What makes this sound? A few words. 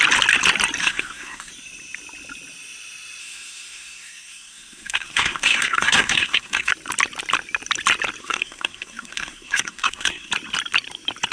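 scuba bubbles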